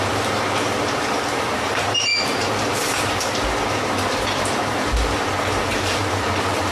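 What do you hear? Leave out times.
A pancake sizzling steadily in shallow oil in a frying pan.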